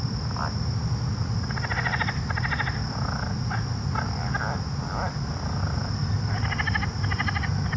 One of my favorite places in Houston. Been coming here since I was a child, doing my best to escape the city; always marveling at the dense blend of natural and urban sounds. Sometimes it sounds like a battle, other times harmonious. I went to this place looking for what I think is the pulse of my city for The Noise Project (way beyond the agreed upon time frame to post submissions!). Note the brown trees. They have all since died and fallen after several years of hard drought. It looks and sounds much different now...
CA-14 omnis (spaced)> Sony PCM D50
Harris County, Texas, United States of America, 22 March 2013